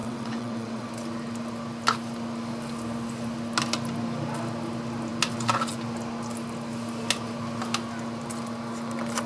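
A spoon clicking lightly against a bowl and cake pan, about seven scattered taps, as sugar syrup is spooned over a semolina cake. A steady low hum runs underneath.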